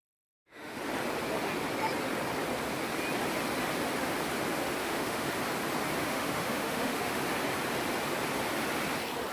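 Steady rush of a rocky stream's water, starting about half a second in after a moment of dead silence.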